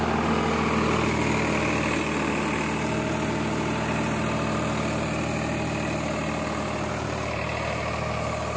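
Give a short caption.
Sonalika tractor's diesel engine running at raised revs with a steady whine while the hydraulics tip the trailer's bed.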